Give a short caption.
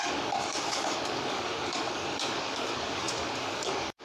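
A metal utensil clinking and scraping against a steel mixer-grinder jar and bowl while thick ground moong dal batter is scooped out.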